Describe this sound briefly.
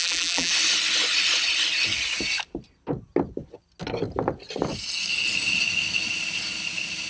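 Cordless drill boring through a white plastic starboard (HDPE) plate.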